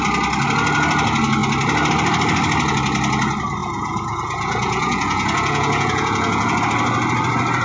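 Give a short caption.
Caterpillar 966F wheel loader's diesel engine running under load as it digs into sand and lifts a full bucket, with a whine that rises and falls over the engine drone.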